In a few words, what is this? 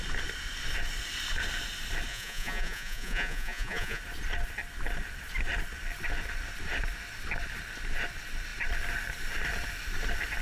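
footsteps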